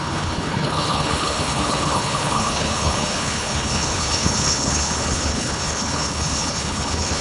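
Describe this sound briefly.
Steady road traffic passing close by: motorcycles, cars and an auto-rickshaw.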